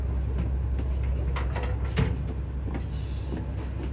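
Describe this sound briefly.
Steady low drone of a running vehicle engine, with scattered knocks and rattles over it.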